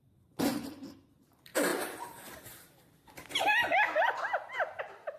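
Two sudden loud noisy bursts about a second apart, then high-pitched laughter in quick repeated bursts from about halfway through.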